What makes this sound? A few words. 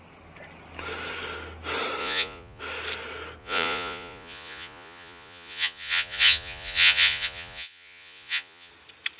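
footsteps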